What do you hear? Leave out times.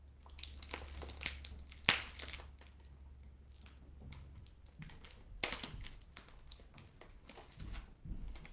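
Plastic retail packaging on a new hairbrush being cut with scissors, torn and crinkled off in scattered bursts of rustling and clicking.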